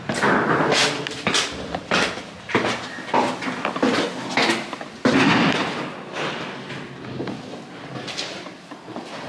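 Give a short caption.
Indistinct voices with scattered thumps, knocks and footsteps on hard floors and concrete stairs.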